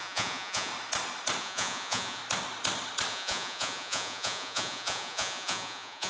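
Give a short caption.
Ball-peen hammer striking a 1-3/8-inch socket used as a bearing driver, tapping a new bearing into a New Idea 5209 discbine cutter-bar gearbox by its outer race.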